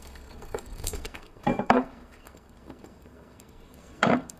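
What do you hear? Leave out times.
Irregular knocks and clinks of a meat cleaver and a metal tray on a wooden chopping board while cooked lamb rack is cut up, some strikes ringing briefly.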